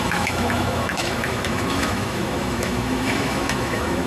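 Outdoor ballfield ambience: a steady background hiss with scattered small sharp clicks and taps, a few close together about a second in.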